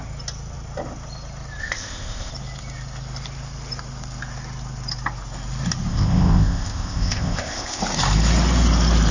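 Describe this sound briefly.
Off-road vehicle engine idling and revving up in several pushes.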